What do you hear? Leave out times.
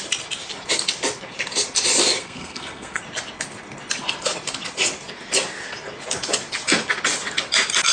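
A person eating noodles and rice from a bowl with chopsticks: many small, irregular clicks and taps of the chopsticks against the bowl, mixed with mouth sounds of eating.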